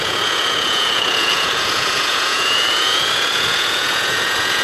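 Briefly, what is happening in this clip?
Brushless electric motor and gear drivetrain of an Absima AB1BL RC buggy whining, the pitch rising and falling with the throttle, over a constant tyre rumble on rough tarmac, heard from on board the chassis. The whine drops away briefly a few times.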